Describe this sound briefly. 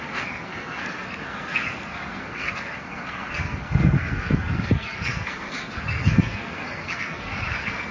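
A large flock of common starlings chattering together in a continuous, dense wash of calls.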